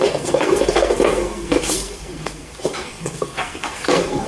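A plastic lidded bowl is shaken, with a rapid rattling and clicking for about the first second. Plastic containers are then handled and set down on a table, with a few lighter knocks and a sharp knock about four seconds in.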